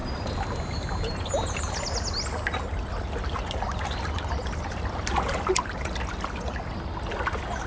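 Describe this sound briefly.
Water trickling and lapping in a swimming pool, a steady wash full of small splashes, with a bird chirping briefly a few times.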